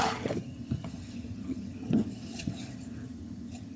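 A plastic bowl set down on a tabletop: one sharp knock about two seconds in, followed by a few faint small clicks, over a faint steady low hum. A brief rustle at the start.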